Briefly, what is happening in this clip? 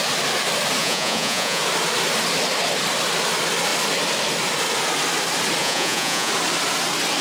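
Pressure washer wand blasting a high-pressure water jet against a masonry wall: a steady hiss of spray that does not let up.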